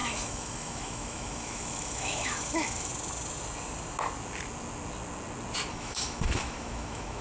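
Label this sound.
insects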